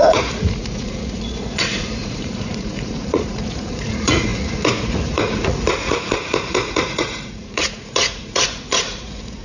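A spoon stirring seasoned raw ground meat in a stainless steel pot, knocking against the pot with sharp clinks, a few at first and then a quick run of about four a second midway.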